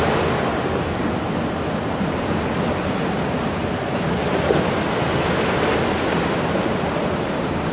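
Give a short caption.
Sea waves breaking and washing up on a beach.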